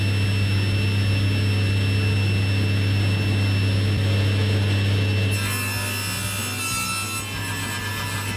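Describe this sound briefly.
Table saw ripping long strips of laminate board: the spinning blade gives a steady high whine under the rasping noise of the cut.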